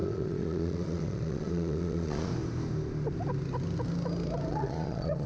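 Several mini motorbike engines running close by, heard from one of the bikes, with a steady low drone throughout. Other engines rev in short rising chirps and wavering tones from about three seconds in.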